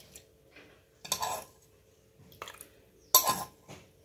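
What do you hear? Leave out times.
Cooked herbal oil being poured from a pan into a glass bowl.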